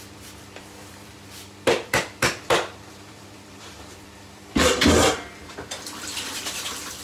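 Kitchen cookware and utensils knocking: four quick sharp knocks about a third of a second apart, then a louder clattering scrape a couple of seconds later, followed by a soft hiss and two light knocks near the end.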